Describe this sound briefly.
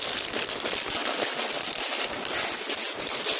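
Clear plastic bag wrapping a magazine crinkling and crackling as it is handled and opened to get at the trading cards inside.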